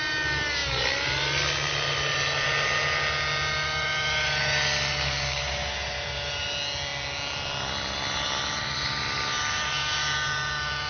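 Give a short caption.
Velocity 50 nitro radio-control helicopter flying hard: the glow engine and rotor whine rise and fall in pitch over and over as it is thrown through manoeuvres.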